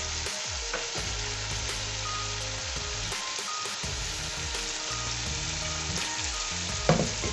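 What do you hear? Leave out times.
Tomato, onion and whole-spice masala frying in hot oil in a large pot, a steady sizzle.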